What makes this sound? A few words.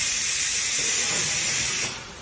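welding machine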